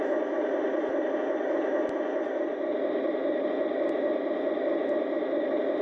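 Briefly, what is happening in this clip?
Sound decoder of an LGB G-scale SD40 diesel model playing its diesel engine running sound, steady with a fast rhythmic chug.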